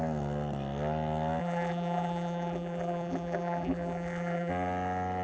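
A didgeridoo playing one steady low drone, its tone wavering and dipping briefly every second or so.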